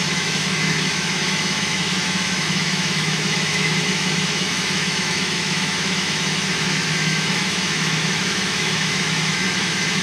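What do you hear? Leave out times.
John Deere 8235R tractor's six-cylinder diesel engine running steadily under load, heard from inside the cab, with a strong low hum, as it pulls a disc through the field.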